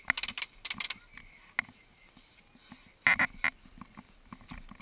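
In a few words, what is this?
airsoft gun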